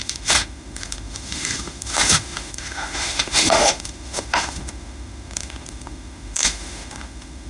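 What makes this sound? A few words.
slime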